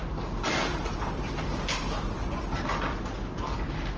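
Cardboard box and packaging being handled during unpacking: a sharp knock about half a second in, a lighter one a second later, then soft taps and rustles.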